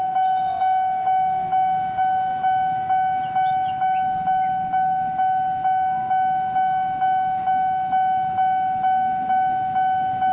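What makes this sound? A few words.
crossing bell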